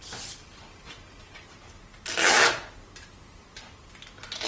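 Rustling and rubbing of a light feather or paper handled between the fingers: three short swishes, the loudest about halfway through.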